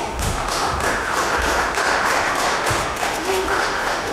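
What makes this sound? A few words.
applause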